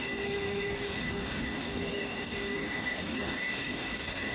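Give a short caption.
Intermodal freight cars rolling across a stone arch viaduct.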